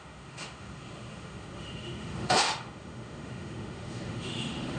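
Stainless steel tofu-press mould parts clanking as they are handled: one sharp metal clank about two and a half seconds in, with a lighter knock earlier.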